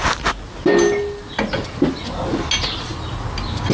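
Metal hand tools clinking and knocking against the tractor's metal parts: a handful of sharp clanks, one ringing briefly about a second in, the loudest near the end.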